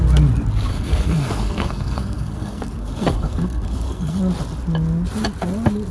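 Plastic garbage bags rustling and crinkling as they are handled, with a few sharp knocks and a low, muffled voice murmuring.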